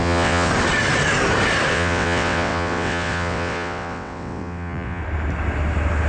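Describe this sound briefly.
Electric passenger train passing at speed close by. It gives a short blast on its horn.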